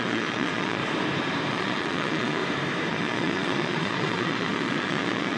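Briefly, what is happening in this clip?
Container freight train's wagons rolling past: a steady, even rumble of steel wheels on the rails.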